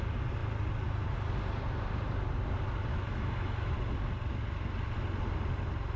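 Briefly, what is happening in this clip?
Honda Super Cub C125's single-cylinder engine running steadily while riding on the road, with rushing wind noise.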